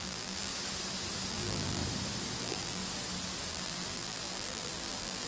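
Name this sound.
fountain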